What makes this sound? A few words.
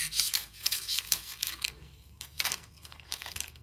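cat toy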